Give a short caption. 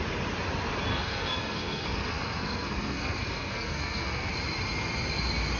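Steady road traffic noise.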